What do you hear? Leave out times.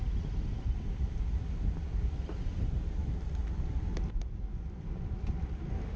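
Steady wind rumble on the microphone of a bike-mounted camera at racing speed, mixed with the tyre and drivetrain noise of road bikes riding in a tight group.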